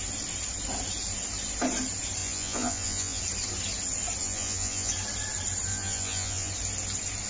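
Butter sizzling as it melts and foams in a non-stick pan, with a steady hiss. A wooden spatula stirs it, knocking lightly against the pan a few times.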